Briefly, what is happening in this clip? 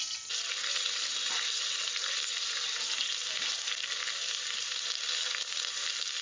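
Pork ribs sizzling in hot oil, a steady crackling sizzle broken by small clicks of metal tongs and spoon against the aluminium pressure-cooker pot.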